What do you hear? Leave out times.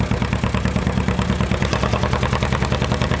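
Engine of a green John Deere-style vintage farm tractor working under heavy load as it drags a tractor-pull weight-transfer sled slowly down the track. The engine runs steadily with a fast, even exhaust beat.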